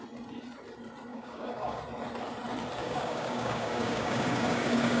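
Pack of kyotei racing boats' two-stroke outboard motors buzzing together, growing steadily louder as the boats approach.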